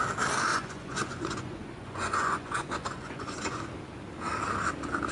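Felt-tip marker drawing on a cardboard toilet paper tube: faint scratching strokes in a few short spells, with small taps.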